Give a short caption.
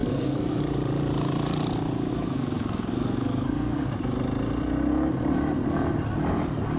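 Dirt bike engine running while riding on a gravel road, with a steady rush of wind and tyre noise.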